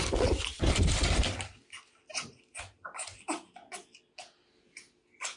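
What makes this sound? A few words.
parrot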